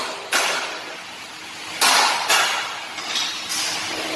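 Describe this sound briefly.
Sharp metallic knocks on a perforated steel cable tray section being worked into a bend.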